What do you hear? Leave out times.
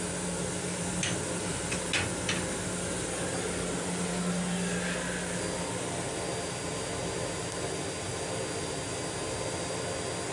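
Steady low mechanical hum and rumble of an M7 electric railcar's equipment and ventilation inside its small restroom, the drone weakening and returning a few times. A few sharp plastic clicks and knocks come through it.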